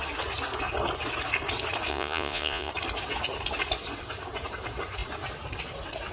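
Whole crabs cooking in a large pan of bubbling oil, with a steady dense sizzle and crackle.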